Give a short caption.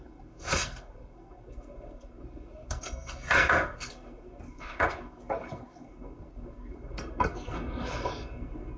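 Kitchen knife cutting a carrot on a cutting board: scattered single knocks of the blade on the board.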